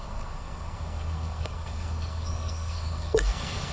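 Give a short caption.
Outdoor roadside ambience.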